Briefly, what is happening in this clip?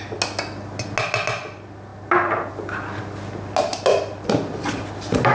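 Bosch ErgoMixx MSM66150 hand blender driving its chopper bowl attachment, chopping a thick mixture. The motor runs in three loud bursts with short stops between.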